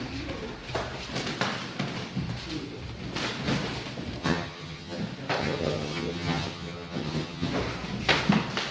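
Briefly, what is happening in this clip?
Padded boxing gloves and kicks smacking against focus mitts.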